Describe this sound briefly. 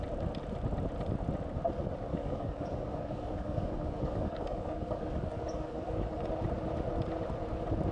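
Wind rushing over a bicycle-mounted camera's microphone as the bike rolls along pavement.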